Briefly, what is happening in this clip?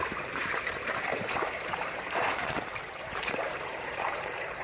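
Water splashing and churning in a fish tank as red tilapia thrash in shallow water during netting, over a steady trickle of running water.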